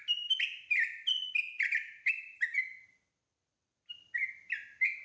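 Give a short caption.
Yellow-vented bulbul (trucukan) singing loud and clear.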